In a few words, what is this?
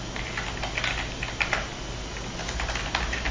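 keyboard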